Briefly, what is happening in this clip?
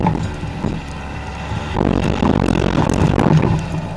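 Skoda Octavia TDI driving over a sandy, rutted forest track, heard from a camera mounted low beside the front wheel: tyre and suspension rumble with wind buffeting the microphone and scattered small ticks.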